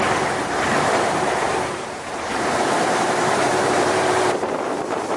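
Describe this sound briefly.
Bumboat under way: the boat's engine running under a steady rush of water along the hull, with wind buffeting the microphone.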